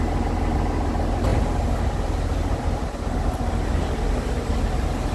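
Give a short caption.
Steady low mechanical rumble of a vehicle.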